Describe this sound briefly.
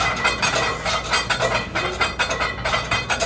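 Metal weight plates and barbells clanking and clinking in a busy weight room, a dense, irregular run of knocks and clinks, with a faint steady high tone underneath.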